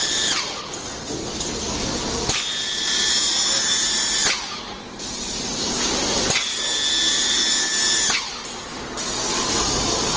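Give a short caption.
Mixing head of a two-colour polyurethane shoe-sole pouring machine running with a high, drill-like whine.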